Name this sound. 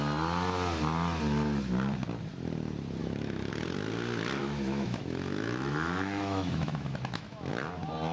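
motorcycle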